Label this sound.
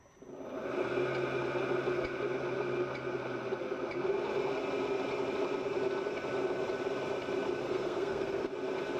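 milling machine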